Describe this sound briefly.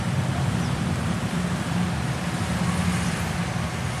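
Diesel locomotive's engine running with a steady low drone as the train approaches.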